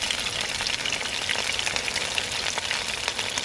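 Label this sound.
frying steak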